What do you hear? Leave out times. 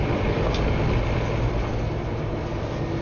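Engine of a Scania CN270UB city bus running, heard from inside the passenger cabin as a steady low drone whose pitch shifts a couple of times, with a few sharp clicks.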